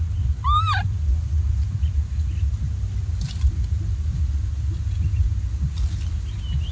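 A single short squealing animal call, rising then falling in pitch, about half a second in, over a steady low rumble; a few faint high chirps near the end.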